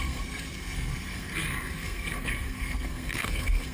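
Wind rushing over the microphone and water hissing under a pair of water skis towed across a lake, with a steady low rumble. A short, sharp, louder burst comes about three and a half seconds in.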